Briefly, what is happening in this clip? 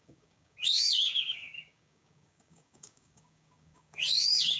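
Pet parrot squawking to get attention.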